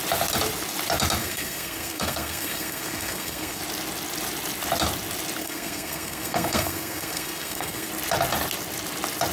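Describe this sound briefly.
Marinated chicken pieces sizzling as they sear in hot oil in a pan.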